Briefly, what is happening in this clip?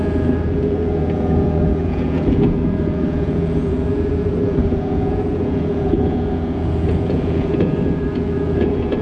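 Takeuchi TB260 mini excavator working: its diesel engine runs steadily under load with a steady hydraulic whine, and a few sharp metal clanks stand out.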